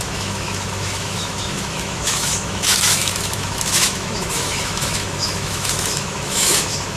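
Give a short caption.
Plastic packaging crinkling and rustling in irregular bursts, over a steady low hum.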